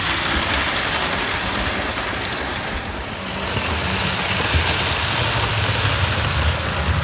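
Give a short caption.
Model railway trains running on the layout: a steady running hiss from wheels on the rails over a low motor hum.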